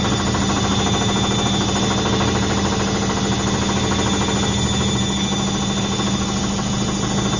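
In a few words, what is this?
washing machine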